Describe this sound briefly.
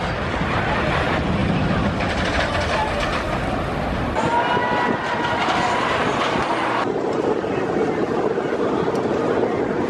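Giant Dipper wooden roller coaster train running along its wooden track: a steady, loud rush of wheels on rails.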